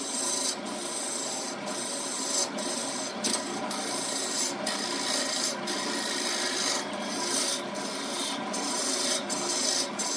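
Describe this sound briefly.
Burt wood lathe running while a gouge cuts into a spinning wooden vase blank: continuous scraping and shaving of wood over a steady motor hum, with many short sharp ticks throughout.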